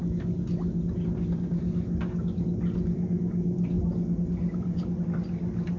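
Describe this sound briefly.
A steady low hum at one even pitch over the wash of water along a small sailboat's hull.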